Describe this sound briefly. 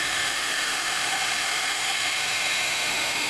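CNC router spindle running a carving bit through wood: a steady cutting hiss.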